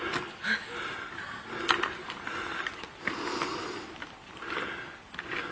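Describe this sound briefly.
Scattered clicks and crunches of footsteps and small stones on a loose rocky slope, with faint voices in the distance.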